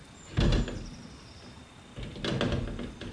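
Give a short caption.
A glass sliding door panel on roller bearings being set into its aluminium track, with sharp knocks of glass and metal.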